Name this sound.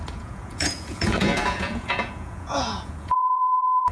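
bike crash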